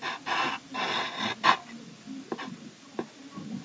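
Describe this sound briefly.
Pencil scratching on paper in short, irregular strokes, faint.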